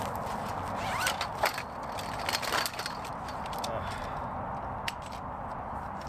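A camp cot being unpacked from its nylon stuff sack and its frame poles pulled out: rustling, scraping and clacks, loudest and busiest between about a half and two and a half seconds in, with one more click near the end. A steady background rumble runs underneath.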